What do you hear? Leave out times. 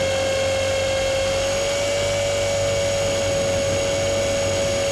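A radio-controlled plane's motor and propeller running as one steady, very loud whine, heard right at the onboard camera.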